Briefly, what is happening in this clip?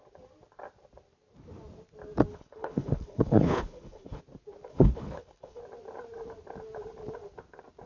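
Light tapping, scraping and rustling from handling a homemade toy car wash model and a toy car.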